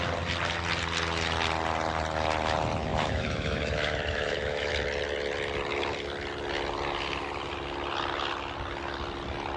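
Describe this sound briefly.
Piston engine and propeller of a biplane flying a low pass.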